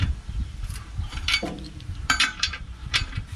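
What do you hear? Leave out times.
Socket ratchet clicking in short runs while tightening the bolts on a catalytic converter's exhaust flange, with light metallic clinks of tool on bolt.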